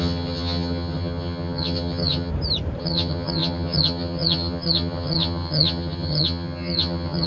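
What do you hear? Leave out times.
Chicks peeping inside a moving car.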